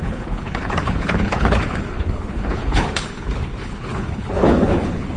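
Knocks and clanks of a metal frame being handled and set against a wooden crate, with a louder clatter near the end.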